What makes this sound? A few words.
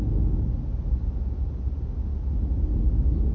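car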